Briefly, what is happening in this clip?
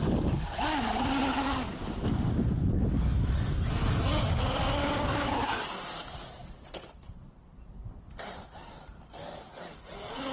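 Large electric RC truck driving hard over dirt and grass: its brushless motor whines, rising and falling in pitch with the throttle, over a hiss of tyres on the loose ground.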